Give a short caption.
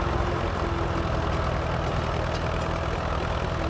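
Fordson County crawler bulldozer's engine running steadily under load as the machine pushes soil with its blade.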